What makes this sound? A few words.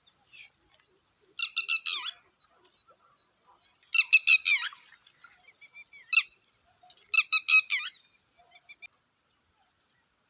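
bird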